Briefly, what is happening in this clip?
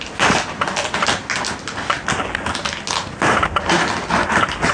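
Cardboard carton being handled and its packing tape cut with a knife: scattered scratching, scraping and clicks.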